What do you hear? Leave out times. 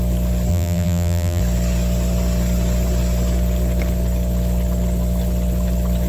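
Steady low hum with several evenly spaced overtones, unchanging throughout, under a faint even hiss.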